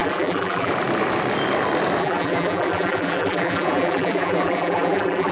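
Steady, even rushing noise of an underground subway station hall, with no distinct knocks or tones.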